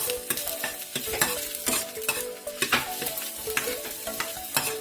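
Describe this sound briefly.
Minced garlic frying in hot oil, a steady sizzle full of small crackles, with a metal spoon stirring it around the pan.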